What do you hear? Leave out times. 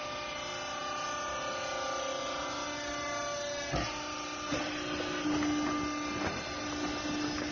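Electric motor and hydraulic pump of a vertical used-clothing baler running with a steady hum.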